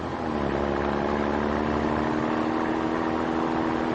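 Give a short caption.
Motor vehicle engine pulling away and accelerating.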